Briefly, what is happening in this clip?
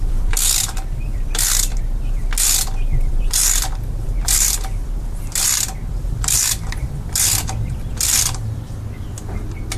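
Hand ratchet clicking on its back-strokes as the flywheel bolts are run down snug, before torquing.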